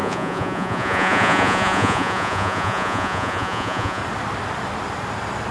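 Low, steady vehicle rumble mixed with wind noise, swelling briefly about a second in and then easing slightly.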